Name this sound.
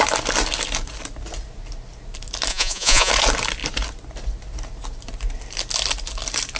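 foil wrapper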